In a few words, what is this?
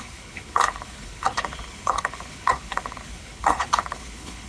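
clicks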